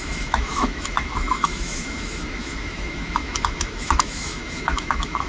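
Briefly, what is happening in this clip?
Plastic stylus nib tapping and sliding on the drawing surface of a Parblo A610 Pro pen tablet.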